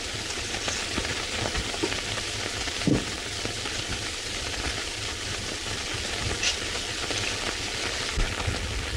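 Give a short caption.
Steady hiss and crackle of an early sound-film soundtrack, with a few faint knocks of crockery handled on a table.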